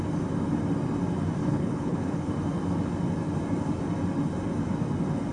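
Propane forge burner running with a steady, low rushing noise while a steel knife blade is heated to quench temperature.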